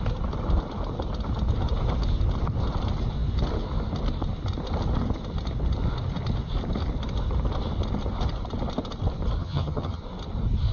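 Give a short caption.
Mountain bike descending a dirt forest trail at speed: knobby tyres rolling over dirt and leaves in a continuous rush, with frequent clattering knocks from the bike over roots and bumps.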